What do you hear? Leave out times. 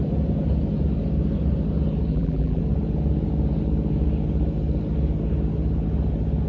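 Diesel engine of a squid-fishing boat running under way, a steady low drone.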